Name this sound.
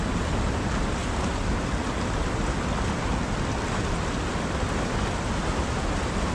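floodwater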